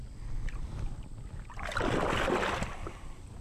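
A hooked catfish splashing once at the surface beside the boat, a rushing splash of about a second starting about one and a half seconds in, over a low rumble of wind on the microphone.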